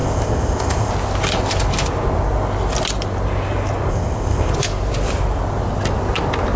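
Several sharp clicks and knocks, a cluster about one and a half seconds in, the loudest about three and four and a half seconds in, and two more near the end, over a steady low rumble.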